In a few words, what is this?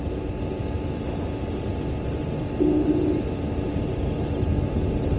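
owl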